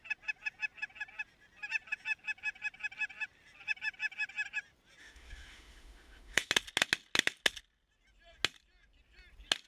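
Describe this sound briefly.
Geese honking in rapid, evenly spaced runs of notes, with the calling stopping and starting several times.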